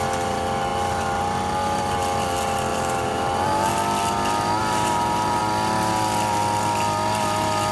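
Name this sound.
brush cutter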